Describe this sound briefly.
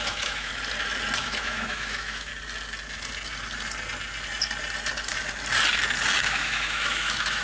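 Motorised plastic toy race track running: a steady whir with gear and ratchet-like clicking as small toy cars are carried round the track.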